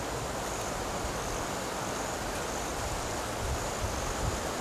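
Insects trilling steadily, a high-pitched unbroken buzz, with two faint low bumps late on.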